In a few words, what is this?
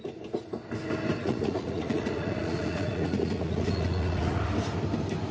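train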